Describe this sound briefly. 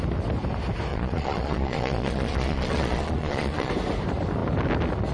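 Steady rush of wind on the microphone over the running noise of an express train's coaches on the rails at high speed, about 90–105 km/h, heard from the open coach door.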